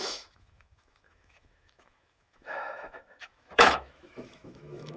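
A brief breathy sound near the start, then about four seconds in a single sharp metal clunk as the Ford Bronco's hood latch releases and the hood is raised, followed by a few faint small clicks.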